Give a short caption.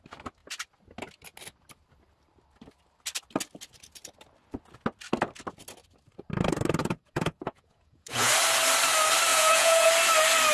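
Scattered clicks and knocks of bar clamps being handled on a glued wooden box.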